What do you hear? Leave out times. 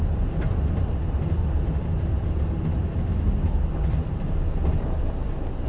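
Running sound from inside a Mitsubishi Fuso Aero Star diesel city bus.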